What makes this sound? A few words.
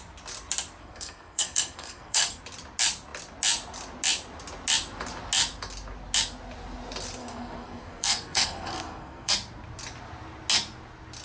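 ratchet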